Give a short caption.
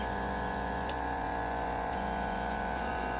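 Home-built pick-and-place machine at work.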